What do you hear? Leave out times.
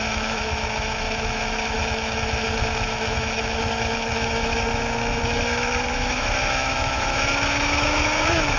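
Suzuki GSX-R sportbike's inline-four engine running at a steady cruising speed over heavy wind rush.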